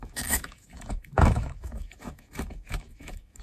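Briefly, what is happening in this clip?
Three bolts being unscrewed from an ATV water pump cover with a hand bit driver: scattered small clicks, metal clinks and handling knocks at an uneven pace as the tool turns and the bolts are lifted out and set down.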